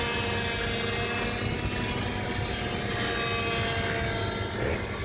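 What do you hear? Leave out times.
Electric motor and propeller of a ReadyMadeRC Anaconda RC airplane in flight overhead.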